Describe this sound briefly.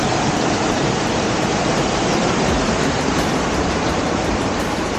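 Ocean surf washing onto the beach, a steady rushing noise.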